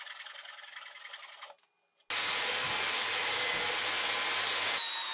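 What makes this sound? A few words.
power tool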